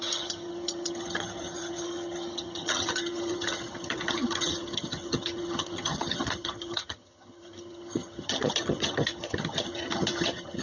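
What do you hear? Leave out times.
Fruit machine reel's stepper motor humming steadily as it turns the reel.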